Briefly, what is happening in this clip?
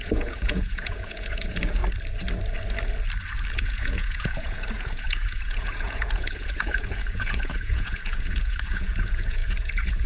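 Sea water sloshing and gurgling around the camera.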